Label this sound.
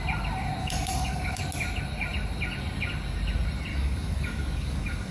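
flashlight switch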